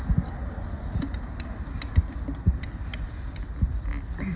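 Scattered small metal clicks and taps from a screwdriver and fingers working the screws on an industrial sewing machine's presser foot and guide, over a faint low hum.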